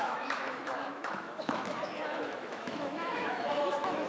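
Indoor basketball game: a few sharp thuds of the ball and feet on the hardwood court, over faint background chatter from spectators.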